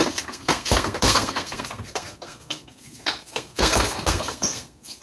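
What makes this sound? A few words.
punching bag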